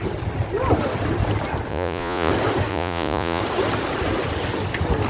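Choppy sea waves washing and splashing against a rocky shore, with wind buffeting the microphone in a steady low rumble. Faint voices come through now and then.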